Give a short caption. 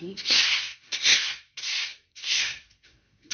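A surface being scrubbed clean by hand: about a dozen short, rough rubbing strokes in an uneven rhythm.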